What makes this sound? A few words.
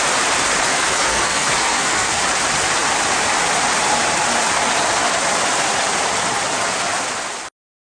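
running water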